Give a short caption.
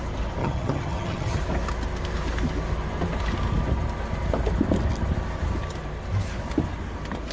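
Steady vehicle rumble and outside noise through an open truck cab door, with small knocks as a plastic food box is lifted off the metal footstep.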